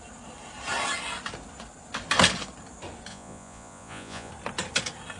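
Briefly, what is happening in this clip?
A long-handled metal bread scoop scraping and knocking against the clay wall and rim of a tandoor as baked flatbreads are pried off.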